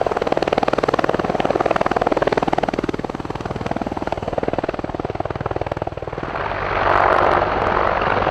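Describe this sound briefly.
AH-64 Apache attack helicopter passing low and close, its four-blade main rotor beating over the whine of its twin turboshaft engines.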